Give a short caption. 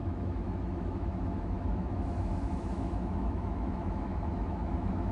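Diesel engine of a John Deere logging machine running steadily at idle, heard from inside its cab.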